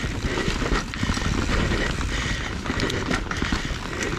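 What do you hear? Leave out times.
Mountain bike riding over a rough, rocky trail: tyre noise and bike rattle with many sharp knocks as the wheels hit rocks.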